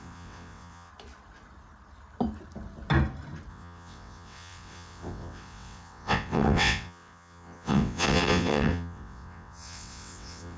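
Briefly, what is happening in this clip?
Cookware and utensils knocking against a pot on the stove.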